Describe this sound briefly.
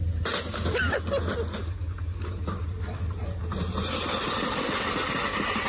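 An engine idles steadily underneath.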